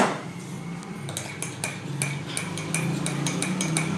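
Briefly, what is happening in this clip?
A metal spoon beating the coffee, sugar and hot water mixture for dalgona coffee by hand in a mug, scraping and clinking against its sides in quick, uneven strokes.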